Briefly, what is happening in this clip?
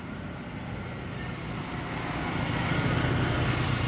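Road traffic: several motor vehicles pass one after another, each engine sound swelling and fading.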